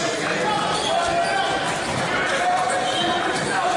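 Basketball game sound in an echoing gym: players and spectators chattering, with occasional basketball bounces on the court floor.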